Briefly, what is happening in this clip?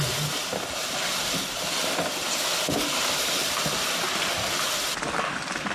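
Dry, brittle materials being handled by hand: a steady crackling rustle with a few sharp snaps.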